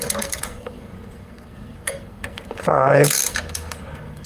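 Ratchet of a torque wrench clicking in quick runs as it tightens the nuts of a Lambretta gearbox endplate, with a short, louder squeak about three seconds in.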